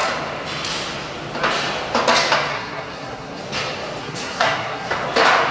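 Weight-room equipment clanking: about seven sharp metal clanks and short rattles, roughly a second apart, over a steady hum of a large room.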